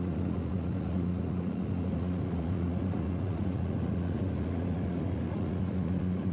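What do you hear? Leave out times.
Seaplane's piston engine and propeller running steadily in cruise, heard from inside the cabin as a constant low drone with an even rush of noise.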